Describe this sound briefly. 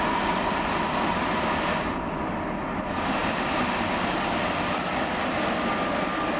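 A ČSD class 754 'brejlovec' diesel locomotive hauling a passenger train draws into the station, growing louder as it approaches.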